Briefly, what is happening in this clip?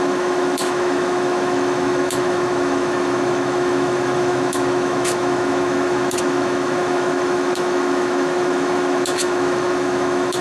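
Metal alligator clips on a DC boost converter's output tapped together again and again, shorting the output to test its short-circuit protection.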